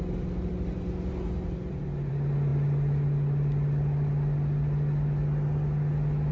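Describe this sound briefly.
2003–04 Ford Mustang SVT Cobra's supercharged 4.6-litre V8 running at a steady highway cruise, heard from inside the cabin.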